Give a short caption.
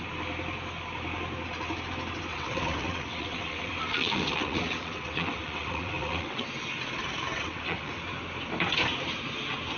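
JCB 3DX Xpert backhoe loader's diesel engine running steadily as it digs soil and loads a trolley, with a few sharp knocks from the bucket and earth.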